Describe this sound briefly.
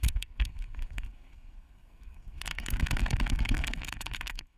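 A giant schnauzer runs with a GoPro strapped to its back on a harness, and the mount rattles and knocks with the dog's bounding footfalls.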